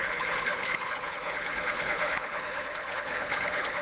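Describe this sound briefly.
Lubricant friction test machine running under load: its motor-driven steel wheel spins against a bearing block lubricated with Prolong SPL 100, giving a steady mechanical whir and grind with no squeal, a sign that the lubricant film is holding under the added torque-wrench pressure.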